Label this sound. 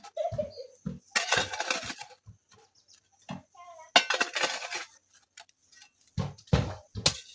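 hoe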